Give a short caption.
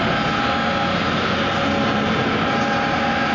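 Industrial vacuum paddle blender running under test.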